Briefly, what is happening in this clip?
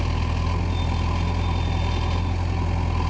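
Diesel engine of a JCB 3DX backhoe loader running steadily with the machine stuck in mud.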